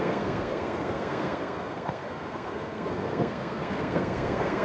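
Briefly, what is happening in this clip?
Sea waves washing against the rocks below a cliff, with wind.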